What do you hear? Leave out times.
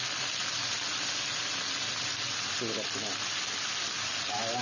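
Pork belly frying in an aluminium wok: a steady sizzle throughout, with a few light clicks.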